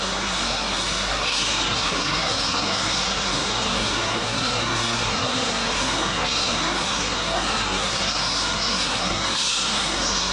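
MgO board production-line machinery running with a steady industrial din, broken by three short hisses of released compressed air: about a second in, about halfway through, and near the end.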